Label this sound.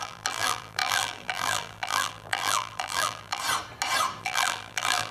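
file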